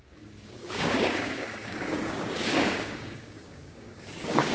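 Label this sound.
waves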